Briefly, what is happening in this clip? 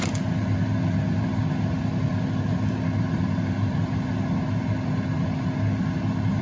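Steady machine hum of a running kitchen appliance motor or fan, holding one low even tone.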